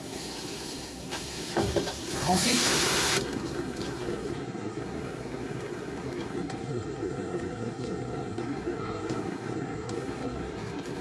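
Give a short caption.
Tomatoes, garlic sprouts and egg frying in hot oil in a wok.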